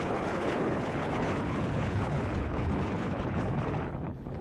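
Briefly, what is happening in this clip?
Wind rushing over the microphone of a camera on a moving motorcycle, mixed with the motorcycle's running and road noise.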